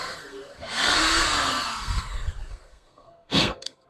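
Corded electric drill with a hole saw enlarging a hole in the speaker box's panel: the motor winds down, is triggered again about a second in, runs for about a second and a half, then winds down with a falling pitch. A short sharp knock near the end.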